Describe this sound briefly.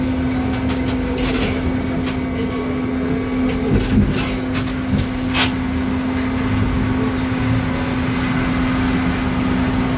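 Trolleybus interior ride noise: a steady hum from the electrical equipment over a shifting low drone as the trolleybus drives.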